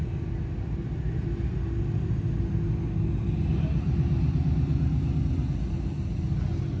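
A Ford Mustang's engine rumbling as the car rolls slowly past at low speed, getting louder about halfway through as it comes closest.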